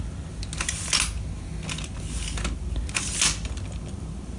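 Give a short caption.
Telescoping trolley handle of a rolling tote bag being pushed down and pulled back up, clicking and clacking as it slides and latches at its height stops. The clicks come in scattered groups.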